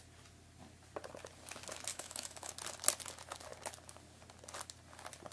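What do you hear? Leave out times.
Long fingernails tapping and scratching on a cellophane-wrapped cardboard tea box, with crinkling of the plastic wrap.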